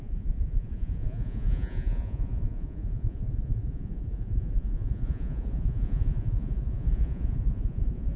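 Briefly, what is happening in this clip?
Steady low rumble of road and wind noise from a vehicle driving along a town street.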